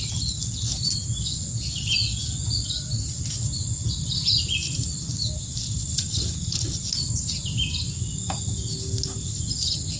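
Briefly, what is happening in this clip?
Steady high-pitched insect drone with birds chirping again and again, and a few sharp clicks.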